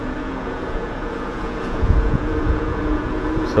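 Steady mechanical hum with several held tones, from a docked cruise ship's ventilation and machinery, heard on its open deck. A low rumble joins about halfway through.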